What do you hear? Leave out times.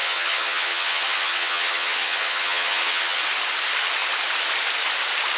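Forest stream and small waterfall: a steady rush of water babbling and falling over rocks, unchanging throughout.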